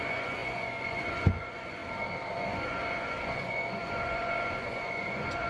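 Dreame XR cordless stick vacuum running steadily, a high whine over a rush of air, as its brush head is pushed across carpet. A brief dull bump about a second in.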